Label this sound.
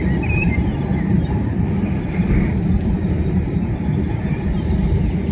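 outdoor ambience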